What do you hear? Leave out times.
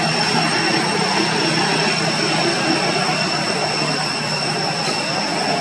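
Steady, even background noise with a thin, high, steady whine over it, without sudden sounds.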